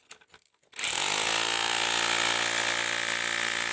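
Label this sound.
jackhammer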